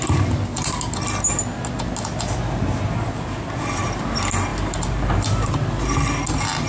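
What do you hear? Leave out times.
Homemade DC motor turning, with irregular clicking and scratching from its brushes on the commutator over a low hum.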